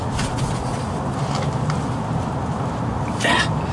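A man's short huff of breath about three and a half seconds in, over a steady low background hum. Before it come faint small clicks and rustles of hands straining at a van's stuck spin-on oil filter, which will not turn by hand.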